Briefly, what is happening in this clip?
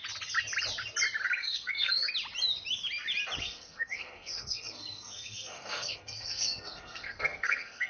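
Songbirds of several kinds chirping and singing at once, a dense chorus of quick, high, repeated notes and short trills overlapping throughout.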